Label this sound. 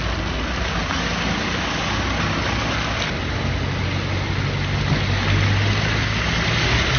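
tractor engine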